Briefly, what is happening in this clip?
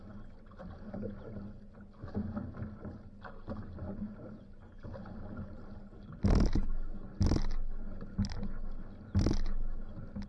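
Outrigger canoe (va'a) paddled hard at sprint effort.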